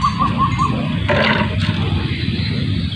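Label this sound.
outdoor ambience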